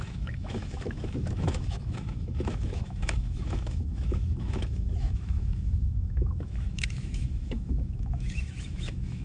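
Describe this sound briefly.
Hobie Outback kayak under way on the water: a steady low rumble with frequent irregular clicks and taps.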